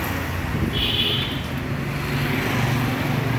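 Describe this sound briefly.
Steady road traffic noise: a continuous low rumble of passing motor vehicles.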